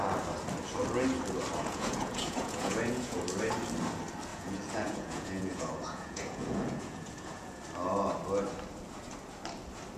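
A horse's hoofbeats on sand arena footing as it is ridden, with a voice talking over them.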